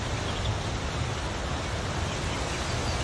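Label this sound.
outdoor ambience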